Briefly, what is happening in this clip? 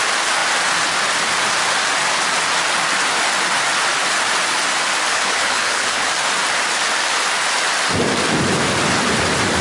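Heavy rain pouring steadily, a loud even hiss.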